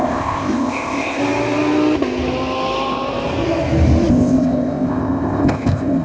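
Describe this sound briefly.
Racing car engines rising and falling in pitch as they brake, shift down and accelerate again, one car after another. Several close passes bring short louder bursts.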